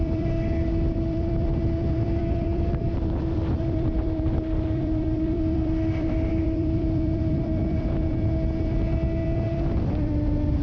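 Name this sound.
motorcycle engine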